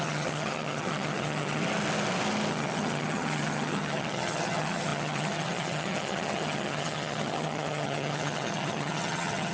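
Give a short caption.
Several demolition derby cars' engines running and revving hard together, loud and continuous.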